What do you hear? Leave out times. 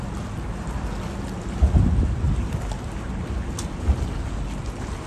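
Wind buffeting the microphone: an uneven low rumble that swells in gusts.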